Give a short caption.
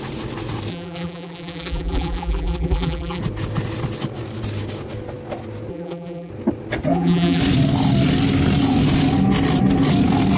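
Wood lathe running with a steady whine, spinning a pine bowl, and a hand pressing against the turning wood.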